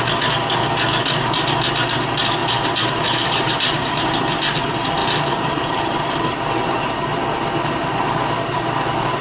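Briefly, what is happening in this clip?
Drill press running with a center drill cutting into a 1144 stress-proof steel bar: a steady motor hum under a scraping cut.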